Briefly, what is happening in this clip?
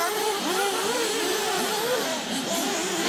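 Several 1/8-scale nitro RC cars' small two-stroke glow engines screaming at once, each revving up and down as the cars race around a dirt track.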